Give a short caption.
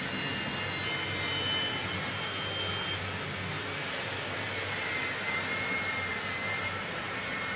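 Steady hiss with a thin whine from the small electric motors of model vehicles running on a model railway layout.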